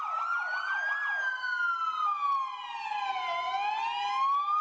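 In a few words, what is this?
siren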